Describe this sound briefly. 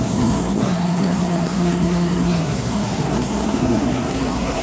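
Jumbo Tokri MA 7 crop thresher running steadily as mustard plants are fed in, a loud machine hum and drone whose pitch shifts slightly now and then.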